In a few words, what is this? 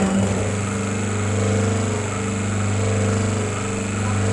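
electric motor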